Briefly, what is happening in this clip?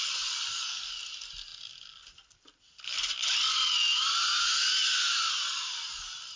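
Handheld electric drill boring into a wooden block, in three runs.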